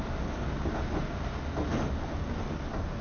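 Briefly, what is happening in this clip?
A moving train's running noise heard from inside the carriage: a steady, loud rumble of wheels on the track, with a few faint clicks.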